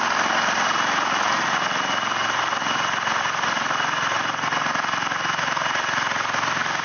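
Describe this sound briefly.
British Army AW159 Wildcat helicopter hovering low and settling onto the ground.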